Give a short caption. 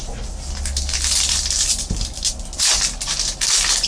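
Foil wrapper of a Panini Contenders football card pack being torn open and crinkled by hand.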